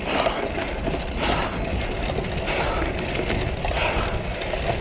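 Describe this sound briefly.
Cyclocross bike ridden hard over a rough grass course, heard from the bike: a steady rumble of tyres and wind, with frequent knocks and rattles from the chain and frame over bumps.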